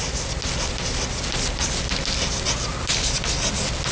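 Chalk writing on a blackboard: several irregularly spaced sharp taps as the chalk strikes the board while letters are written.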